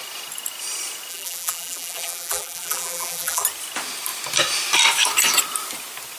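Small fly-tying tools clicking and tapping at the vise while the thread is whip-finished. The sharp ticks come singly at first, then cluster between about four and a half and five and a half seconds in.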